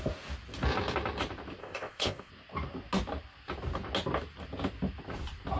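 Irregular small clicks, knocks and rattles of hands working the gas-strut piston and its bolt on an overhead cabinet's lift-up door, with the wooden door bumping now and then.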